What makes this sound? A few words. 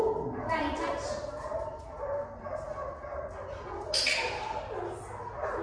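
dog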